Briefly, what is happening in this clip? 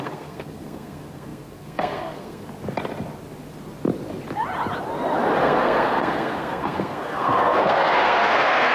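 Tennis rally on grass.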